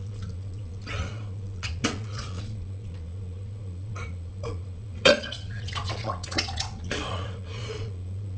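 A man retching, spitting and breathing hard over a toilet as he vomits up Vegemite, in scattered short bouts with drips and splashes into the bowl water.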